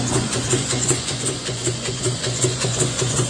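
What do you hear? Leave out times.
Schoenner 100/7 model vertical steam engine running on compressed air at about 5 psi, its exhaust puffing in a quick, even rhythm, over a steady low hum.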